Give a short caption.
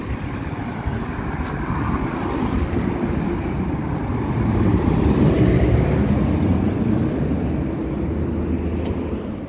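Street traffic.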